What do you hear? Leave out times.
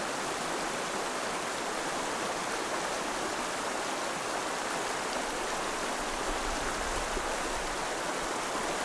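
Shallow mountain creek riffle rushing steadily over rocks and cobbles.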